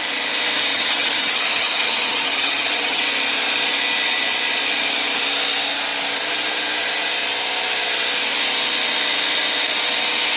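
DeWalt 20-volt cordless pressure washer (DCPW550) running with its soap dispenser bottle fitted: the battery pump motor runs steadily under a constant hiss of spray.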